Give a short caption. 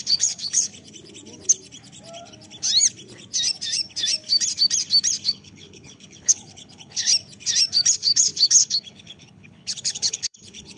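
Male olive-backed sunbird (sogon) singing.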